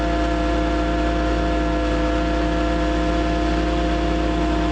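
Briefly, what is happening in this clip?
Caterpillar C7 diesel engine of a Ford F750 bucket truck running steadily, with a steady whine of several tones, while the truck's hydraulics work the aerial boom.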